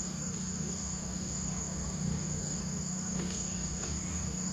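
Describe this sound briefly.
Steady, high-pitched chirring of insects in the forest, unbroken throughout, over a low steady hum.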